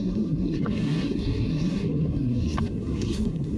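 Wind buffeting a body-worn camera's microphone as a steady low rumble, with a few short sharp clicks, the clearest about two and a half seconds in.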